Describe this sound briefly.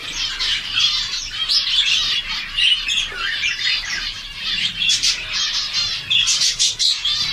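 A room full of small cage birds chirping and chattering nonstop, many high short calls overlapping into a dense chorus.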